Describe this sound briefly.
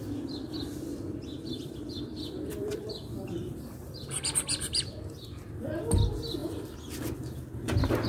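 Border collie puppy at play: faint, scattered high chirps and squeaks throughout.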